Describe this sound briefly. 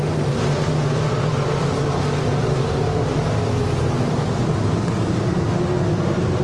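A pack of super stock dirt-track race cars running the feature at racing speed, their engines making a loud, unbroken drone.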